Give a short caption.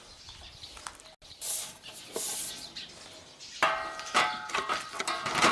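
Sheet-metal case cover of a small Wel-D inverter welder being lowered back over its circuit board and fitted in place: a run of metal clicks, knocks and rattles.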